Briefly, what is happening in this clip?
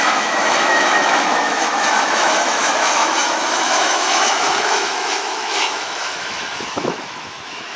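Twin-engine jet airliner on final approach with its landing gear down. The engine noise swells as it passes close by, with a thin whine that falls slightly in pitch.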